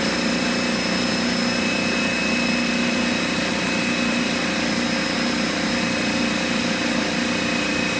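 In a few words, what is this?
air compressor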